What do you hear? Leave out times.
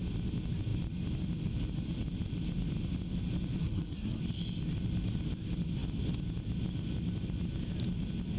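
Cabin noise heard from a window seat over the wing of a Boeing 737-800 during descent: a steady rush of airflow and the CFM56-7B engines running.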